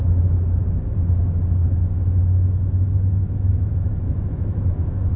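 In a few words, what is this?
car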